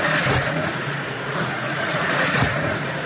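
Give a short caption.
Wizard Storm Extreme HO slot car running laps on a plastic track.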